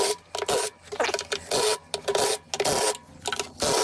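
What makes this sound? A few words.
impact driver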